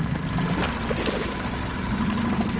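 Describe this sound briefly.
Boat engine running steadily: a low hum with a thin, steady whine above it.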